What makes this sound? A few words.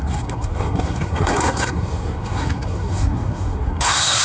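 grinder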